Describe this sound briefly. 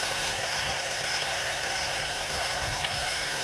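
Handheld electric paint sprayer running as paint is sprayed onto a cabinet.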